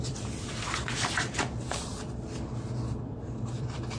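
A page of a paperback comic digest being turned by hand: a paper rustle with a few crisp crackles around the middle.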